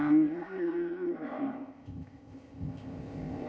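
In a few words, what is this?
cow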